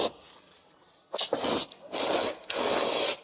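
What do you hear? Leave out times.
A person slurping a mouthful of noodles, in four breathy sucking bursts.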